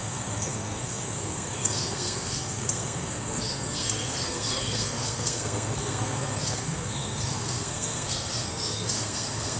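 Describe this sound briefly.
Outdoor summer ambience: insects trilling steadily in a high pitch, with scattered short bird chirps and a faint low hum underneath.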